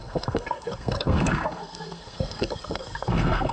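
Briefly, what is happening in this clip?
Scuba diver breathing through a regulator underwater.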